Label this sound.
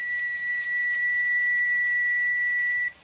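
model steam locomotive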